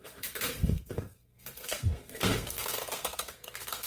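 Tape measure blade being pulled out and laid around a rolled cylinder of thin embossed aluminum sheet: a run of irregular clicks and rattles of the blade and the flexing sheet, loudest about two and a half seconds in.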